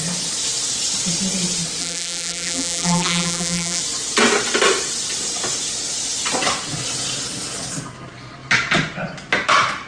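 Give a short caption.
Kitchen tap running into a sink while juicer parts are washed, with a couple of knocks against the sink.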